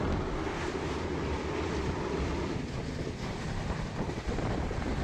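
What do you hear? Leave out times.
Indian Railways express passenger train running, with wheel-and-rail noise heard from the open door of a coach and wind buffeting the microphone.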